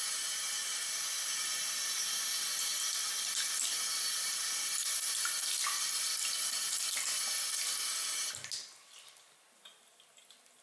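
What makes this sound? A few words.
water tap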